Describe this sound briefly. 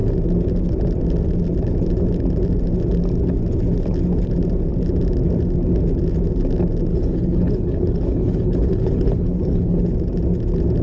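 Cyclocross bike being ridden off-road, a steady loud low rumble with a whir.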